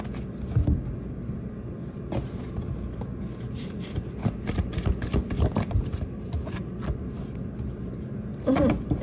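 Tarot cards being handled and dealt onto a table: scattered soft flicks and taps, bunched most thickly around the middle.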